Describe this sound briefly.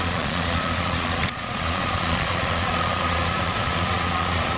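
Shantui DH17C2 bulldozers' diesel engines running steadily as they work the mud.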